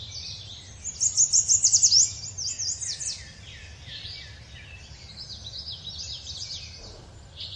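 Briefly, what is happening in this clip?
Several forest birds singing, overlapping chirps and quick high trills.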